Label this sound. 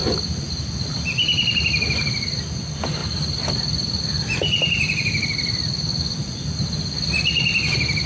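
chainsaw file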